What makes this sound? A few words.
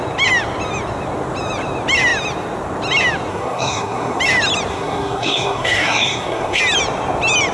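bird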